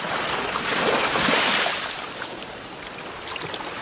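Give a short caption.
Sea water washing against the shore.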